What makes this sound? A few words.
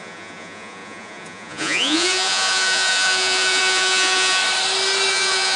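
router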